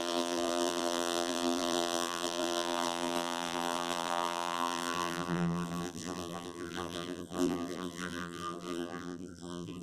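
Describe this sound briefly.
Toilet flushing.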